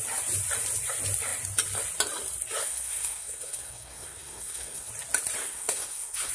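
Chopped onions sizzling in hot oil in a kadhai, stirred with a spatula that scrapes and clicks against the pan again and again. The sizzle eases slightly about halfway through.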